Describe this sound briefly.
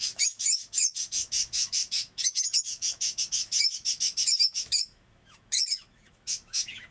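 Budgerigars chirping.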